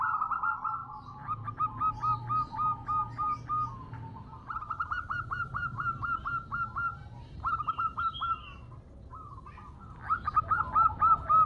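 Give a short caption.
Zebra dove (perkutut) calling.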